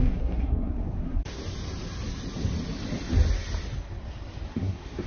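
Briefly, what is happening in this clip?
City bus's low engine rumble.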